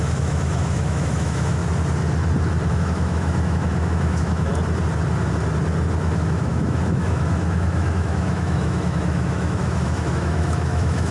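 Steady low drone of a ship's engines, heard on deck, with the wash of a rough sea.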